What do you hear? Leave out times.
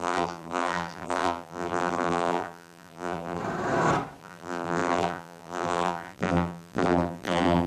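Hand blades shaving and skiving vegetable-tan leather.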